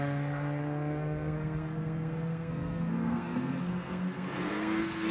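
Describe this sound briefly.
Alfa Romeo race cars accelerating hard down the track.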